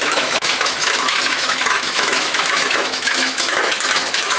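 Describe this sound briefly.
Storm downpour pelting hard surfaces, a loud, dense clatter of countless small impacts.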